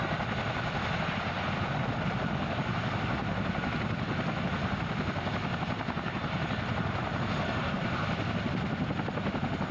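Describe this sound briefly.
Boeing CH-147F Chinook tandem-rotor helicopter running on the ground with both rotors turning: a steady, rapid rotor beat under a constant high whine from its turbine engines.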